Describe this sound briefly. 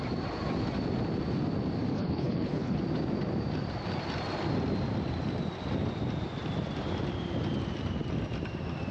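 Wind rushing over the microphone of an open Test Track ride vehicle on its high-speed outdoor run.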